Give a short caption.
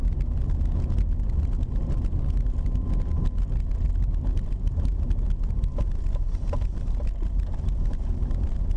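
Steady low rumble of a car driving on an unpaved dirt road, heard from inside the cabin: engine and tyre noise on the gravel surface, unchanging throughout.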